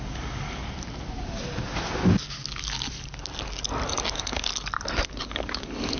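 Bites into and chewing of a crispy grated-cabbage dish, close to the microphone. After a quieter start there is a knock about one and a half seconds in, then a dense run of sharp crunches.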